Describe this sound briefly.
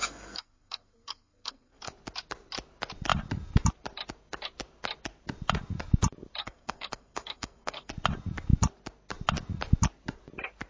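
Typing on an HP laptop keyboard: a run of quick, irregular key clicks, some with duller thumps.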